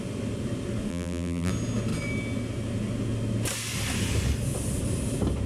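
Running noise heard inside a moving electric commuter train: a steady low rumble and hum. There are a few faint clicks about one and a half seconds in, and a sudden hiss about two-thirds of the way through that lasts around a second.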